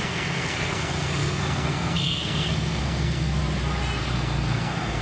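A motor vehicle engine running close by as a steady low hum that grows louder about half a second in and eases off near the end, with a brief high-pitched tone about two seconds in.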